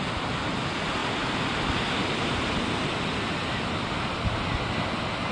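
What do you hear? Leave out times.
Sea surf washing steadily, with wind rumbling on the microphone.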